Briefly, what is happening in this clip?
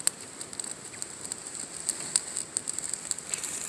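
Small newly caught fire of birch-bark tinder and dry twigs crackling, with many irregular sharp pops and snaps as thin sticks are laid on it.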